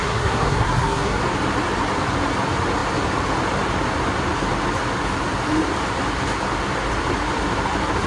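Steady road and vehicle noise: a constant low rumble and hiss, with no sudden events.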